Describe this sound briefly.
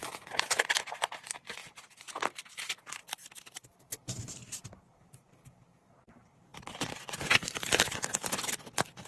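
Stickers being peeled off a glossy sticker sheet and rubbed down onto paper by hand: crinkling, tearing rustles in irregular bursts.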